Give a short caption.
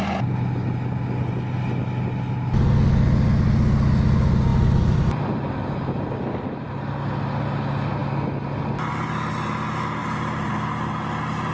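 Diesel engines of tanks and an armoured recovery vehicle running.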